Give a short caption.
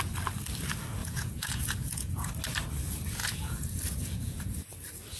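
A set of metal ratcheting combination wrenches being handled in a plastic holder: scattered sharp clicks of metal on plastic, with crinkling.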